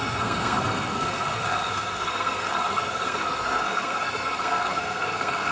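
Viper JS-3500 swing gate actuator running steadily while it closes the gate: the electric motor and gear train drive the screw arm and slowly turn the limit-switch gear toward its close stop. The motor gives a steady whine over a mechanical hum.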